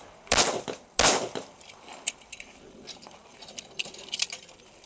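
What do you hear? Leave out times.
Single-stack 1911-style pistol firing.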